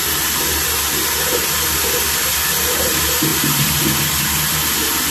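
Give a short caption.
Bathroom sink tap running steadily, a constant hiss of water pouring into the basin.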